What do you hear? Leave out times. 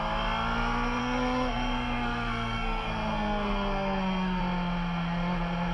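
Motorcycle engine idling steadily.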